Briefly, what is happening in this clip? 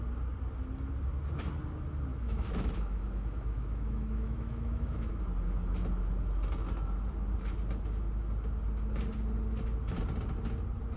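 City bus heard from inside the cabin while under way: a steady low engine rumble with a hum that rises and falls in pitch, and scattered rattles and clicks.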